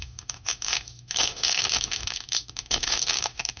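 Foil wrapper of a 2019 Topps Chrome Update baseball card pack being torn open and crinkled by hand: a run of rapid crackles and tearing that gets louder about one and a half seconds in. The pack opens up a little funny, tearing unevenly.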